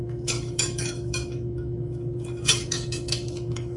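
Plastic measuring spoons on a ring clicking against each other and a spice jar as they are handled, in two short runs of quick clicks about two seconds apart.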